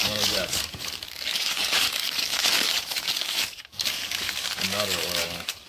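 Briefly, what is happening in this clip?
Newspaper and flyer packing paper crinkling and rustling as it is pulled apart and crumpled by hand to unwrap packed items.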